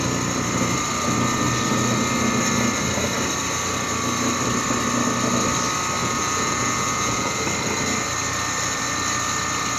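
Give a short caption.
Large-format CNC sewing machine stitching a quilted panel: a fast, steady needle rattle under a high, even motor whine.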